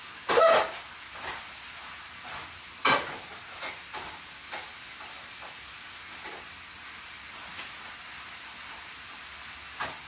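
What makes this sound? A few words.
frying pan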